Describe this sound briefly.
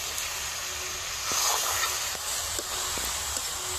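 Raw mutton, tripe and liver frying in hot mustard oil with onions in a kadhai, sizzling steadily while a metal ladle stirs and scrapes, with scattered clicks of the ladle against the pan.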